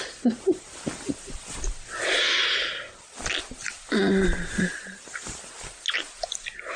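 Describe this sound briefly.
Close-miked ASMR kissing sounds: soft lip smacks and wet mouth clicks scattered between slow breaths.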